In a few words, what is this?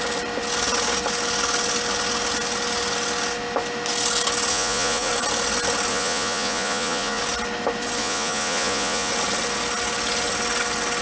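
sanding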